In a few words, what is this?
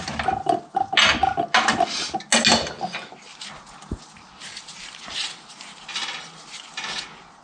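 milling machine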